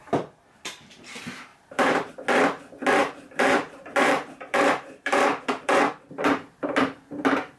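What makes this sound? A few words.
wood clamps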